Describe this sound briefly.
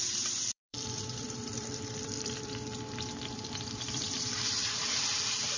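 Pork chop frying in hot oil in a cast-iron skillet: a steady loud sizzle, with a steady hum underneath.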